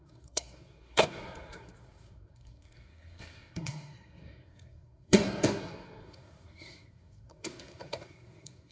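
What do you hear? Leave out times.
A hand wire stripper-crimper tool clicking and snapping as it is worked on thin wire leads, with handling noise from the wires and connector: a handful of separate sharp clicks.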